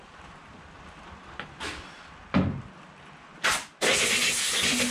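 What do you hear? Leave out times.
Aerosol brake cleaner spraying.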